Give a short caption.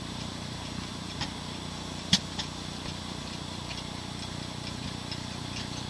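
Seth Thomas wind-up mantel clock ticking faintly.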